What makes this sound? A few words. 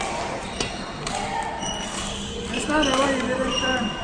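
badminton racket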